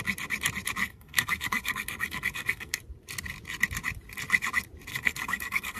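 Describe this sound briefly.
Leatherman Surge multitool's metal-cutting saw blade sawing back and forth through a large, wet, rusty iron nail: a steady rasp broken by short pauses.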